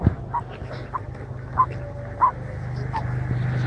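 Short animal calls, about five, spaced roughly half a second to a second apart, over a steady low hum, with a low knock near the start.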